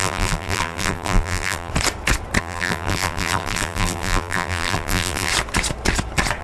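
A deck of oracle cards being shuffled by hand, the cards clicking against each other several times a second. The clicking stops near the end.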